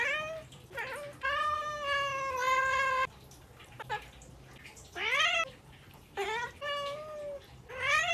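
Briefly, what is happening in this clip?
A domestic cat meowing over and over, mostly short meows.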